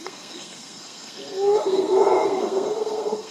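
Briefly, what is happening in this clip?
Wild-animal ambience track.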